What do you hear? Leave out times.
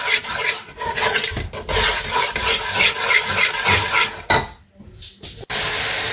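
A metal spatula stirring and scraping a spice, tomato and yogurt masala in a pressure cooker while the masala sizzles in hot oil.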